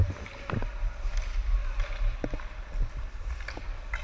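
Sounds of hockey play on an ice rink: a cluster of sharp clacks of sticks and puck in the first second, then a few more scattered clacks over a steady low rumble on the microphone.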